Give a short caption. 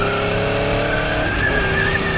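Motorcycle engine under acceleration, its pitch rising through the gear.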